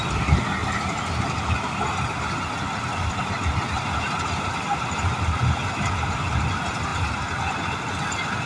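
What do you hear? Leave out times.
John Deere 5075-based combine harvester running steadily while it cuts paddy, its engine and threshing machinery giving an even drone with a faint high whine.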